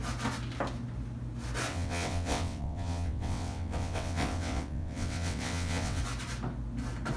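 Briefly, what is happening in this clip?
Paintbrush scrubbing paint onto a canvas in short, irregular back-and-forth strokes.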